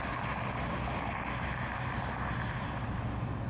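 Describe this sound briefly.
Road traffic on a multi-lane street.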